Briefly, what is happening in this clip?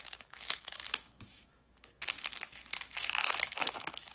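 A foil-lined Topps Garbage Pail Kids trading-card pack being torn open by hand, its wrapper crackling and crinkling.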